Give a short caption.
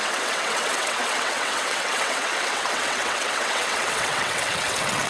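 Shallow, rocky river running over stones, a steady rush of water.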